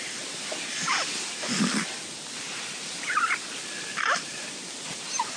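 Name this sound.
baby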